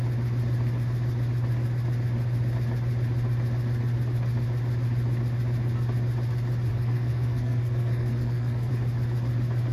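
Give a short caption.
KitchenAid washing machine running with a steady low hum.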